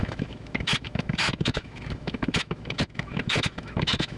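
Cordless drill/driver driving 1¼-inch drywall screws into wooden furring strips overhead: a run of sharp, irregular clicks and knocks with a few short bursts of driving.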